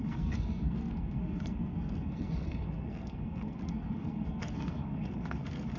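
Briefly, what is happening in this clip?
Wind rumbling on the microphone.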